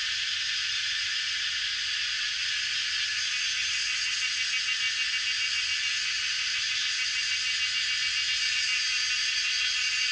中路坑, 埔里鎮 Puli Township - In the bamboo forest
Cicada sounds, In the bamboo forest, Dogs barking
Zoom H2n MS+XY
Puli Township, 機車道, 16 May 2016, 17:43